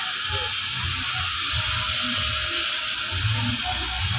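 Steady hiss with a faint, uneven low rumble underneath, and a short sharp sound near the end.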